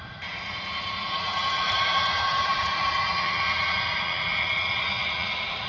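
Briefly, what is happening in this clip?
Model train running past on the layout track: a Union Pacific SD70M model locomotive's motor whine and the wheels rolling over the rails as it hauls coal hoppers.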